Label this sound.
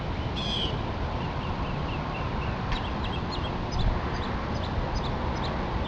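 bird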